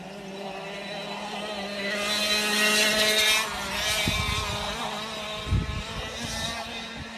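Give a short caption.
Air-cooled 100cc two-stroke F100 kart engines passing on the track, their pitch rising and falling as the karts accelerate and brake.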